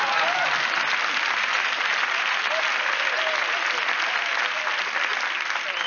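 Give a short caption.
Studio audience applauding, with laughter and a few voices calling out over the clapping.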